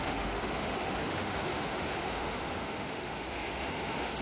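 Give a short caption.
Machine-made wave in a surf lagoon breaking and rushing, with whitewater washing up the lagoon's beach slope: a steady roar of rushing water.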